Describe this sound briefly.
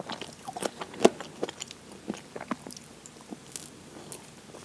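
Close-miked eating of a whipped-cream strawberry sponge cake: soft, wet chewing and mouth sounds, mixed with a metal fork cutting into the sponge and tapping and scraping against the cake board, in many sharp, irregular clicks.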